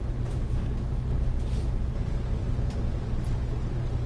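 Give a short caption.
Interior sound of a KMB double-decker bus on the move: a steady low drone from the diesel engine and drivetrain.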